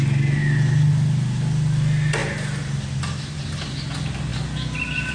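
A steady low mechanical hum that drops away about two seconds in, with a couple of sharp metallic clicks about two and three seconds in.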